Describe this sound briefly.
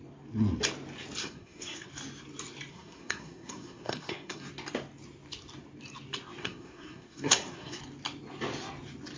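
A person eating chicken feet with his hands, close to the microphone: scattered sharp smacks and crunches of chewing and biting.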